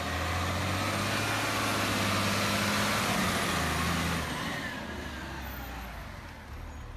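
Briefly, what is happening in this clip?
Side-loading garbage truck's diesel engine running under load while its lift arm raises and tips a wheelie bin.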